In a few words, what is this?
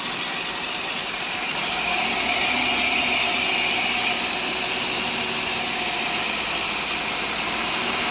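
truck engine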